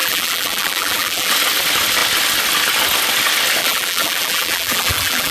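Chicken wings frying in hot oil: a steady, even sizzle.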